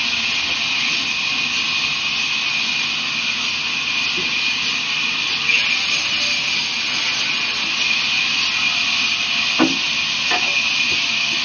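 Horizontal band sawmill running: a steady high hiss and thin whine from the band-saw blade, with a faint tick repeating a little under twice a second. There is one sharp knock about nine and a half seconds in.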